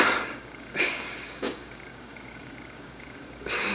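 A man's breathy exhales and stifled laughs: four short bursts of breath, the last about three and a half seconds in with a little voice in it.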